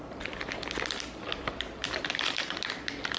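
Crinkly plastic wrapper of an individually packed mochi being handled and pulled from its cardboard box, giving irregular crackles that start about half a second in.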